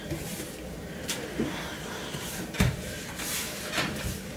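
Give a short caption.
Small paper slips being picked up off a table and gathered in the hands: soft rustles and light taps.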